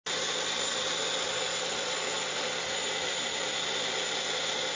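Magic Bullet personal blender's motor starting abruptly and running at a steady whir with a low hum, blending chopped garlic and cooking oil into a paste.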